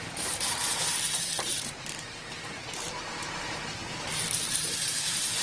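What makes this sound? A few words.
boat engine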